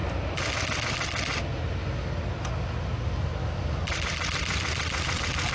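Douglas AD-5W Skyraider's Wright R-3350 radial engine running low and steady, throttled back for landing. Two bursts of rapid clicking sit over it: one of about a second, then a longer one starting about four seconds in.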